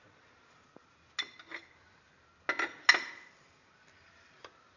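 Steel spanner clinking against the nut and body of a screw-type cylinder liner puller as it is worked to press a liner out of an Isuzu engine block: a few sharp metallic clinks in two groups, about one and a half seconds in and again about three seconds in, the second group the loudest.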